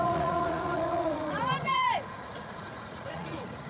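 Onlookers shouting in long drawn-out calls, a held cry and then a rising-and-falling yell about two seconds in, over the steady rumble of a Massey Ferguson 385 tractor's diesel engine hauling an overloaded sugarcane trolley. The shouting stops after the yell and the engine carries on more quietly.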